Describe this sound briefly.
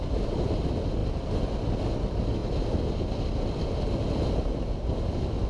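Steady wind rush and buffeting on the microphone while riding a 2006 Suzuki DR650SE at road speed, with the bike's single-cylinder engine running underneath at an even pace.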